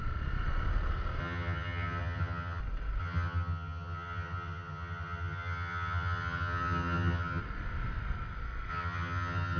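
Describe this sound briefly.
Zontes GK 350 motorcycle's 350 cc engine running under way on a test ride, its pitch rising and falling several times as the rider speeds up and eases off.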